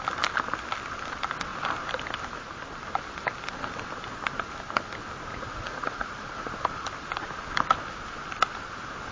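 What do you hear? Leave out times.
Muffled riding noise picked up by a camera sealed in a waterproof case on a bicycle in the rain: a steady dull rush with frequent small ticks.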